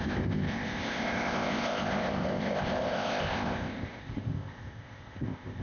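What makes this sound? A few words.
4x4 engine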